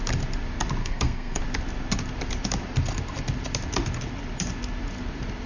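Typing on a computer keyboard: irregular clicks of keystrokes as a line of code is entered.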